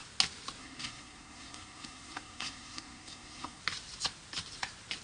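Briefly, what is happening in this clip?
A deck of oracle cards being shuffled by hand: faint, irregular flicks and slaps of the cards.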